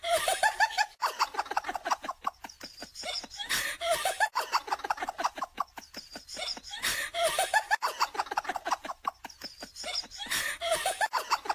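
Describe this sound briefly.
Canned laughter on a loop.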